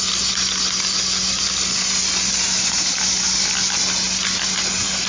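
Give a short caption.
Aerosol can of black spray paint spraying.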